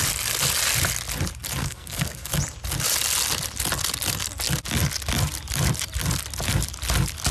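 Metal spoon scraping raw fish flesh off the skin on a wooden cutting board in quick, irregular strokes, with the crinkle of a plastic glove.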